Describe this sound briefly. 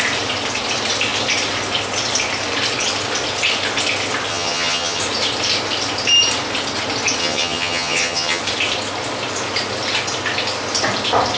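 Batter fritters frying in hot oil in a pan: a steady sizzle full of small spitting crackles.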